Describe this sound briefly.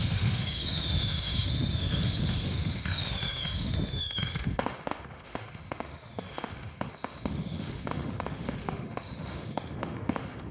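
A ground-fired fireworks barrage. Repeated falling whistles over a dense rumble give way to many sharp bangs and crackling bursts.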